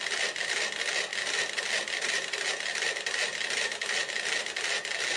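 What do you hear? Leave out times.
Thirty-two mechanical pendulum metronomes ticking together on a shared movable board.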